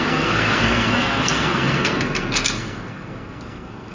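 Steady low rumbling background noise that fades in the last second or so, with a few light clicks and rattles about halfway through as a parked bicycle and its rear-wheel ring lock are handled.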